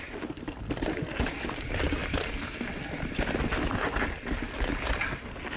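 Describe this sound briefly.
Mountain bike ridden over a rough, rocky trail: tyres rolling and crunching over the ground, with constant rattling and knocking from the bike over bumps.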